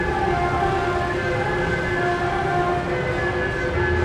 Cianjhen, Kaohsiung - in front of Temple square
17 March, 16:46